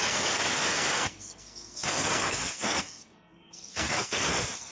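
Compressed air hissing from an air chuck held on a motorcycle inner tube's valve stem, inflating the freshly patched tube. A continuous hiss stops about a second in, followed by two shorter bursts.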